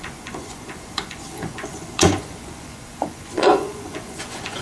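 Scattered light clicks and taps of metal parts and tools being handled at a drill press, with two sharper knocks about two and three and a half seconds in. The spindle is not running.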